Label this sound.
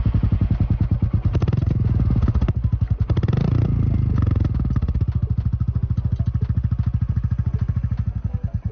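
motorcycle engine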